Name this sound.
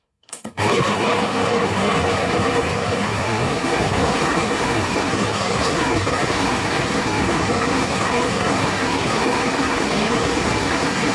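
blender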